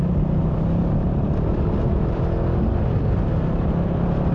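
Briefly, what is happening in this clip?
Motorcycle ridden along a road.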